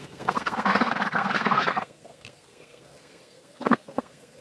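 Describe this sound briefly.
A flock of white domestic ducks crowding in to feed on scattered grain, quacking and chattering their bills, in several loud stretches separated by quieter gaps.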